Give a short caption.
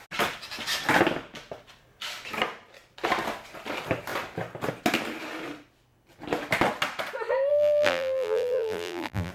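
Skateboard wheels rolling and boards clattering on a concrete floor, heard as a string of short noisy passes broken by abrupt edit cuts.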